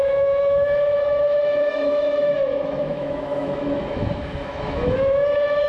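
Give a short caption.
Steam locomotive whistle of Reading & Northern 2102 blowing two long blasts, a short toot and a final long blast, the grade-crossing signal, each blast rising as it opens and sagging as it closes. Under it runs the steady rumble and clatter of the passenger car rolling on the rails.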